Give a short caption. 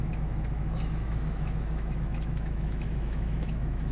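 Diesel engine of a Kia Bongo 3 box truck idling steadily, heard from inside the cab.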